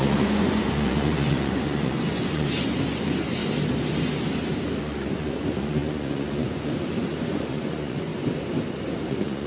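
Passenger train coaches running through a station at speed: a steady rumble of wheels on rail, with high-pitched wheel squeal over the first few seconds. The sound fades gradually as the rear of the train moves away.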